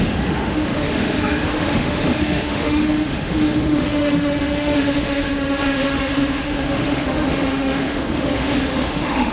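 China Railway 25K passenger coaches rolling past along a station platform as the train arrives, a continuous loud rumble of wheels on rail with a steady whine running underneath.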